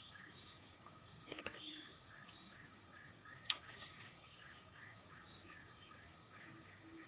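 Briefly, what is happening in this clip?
Steady high-pitched drone of forest insects.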